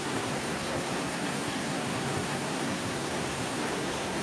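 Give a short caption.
Waterfall cascading over stepped rock ledges: a steady, loud rush of white water, unbroken throughout.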